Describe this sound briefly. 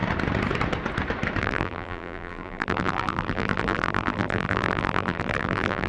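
Star mine fireworks barrage: aerial shells bursting in rapid succession with dense crackling.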